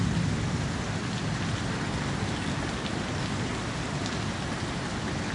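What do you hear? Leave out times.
Heavy rain pouring down steadily, an even hiss of rain falling on the wet street and paving.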